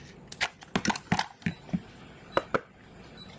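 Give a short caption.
Hard objects being handled.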